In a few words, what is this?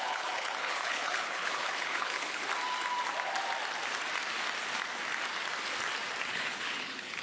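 applause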